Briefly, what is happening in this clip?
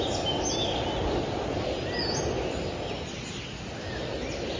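Rural outdoor ambience: a steady low rushing noise.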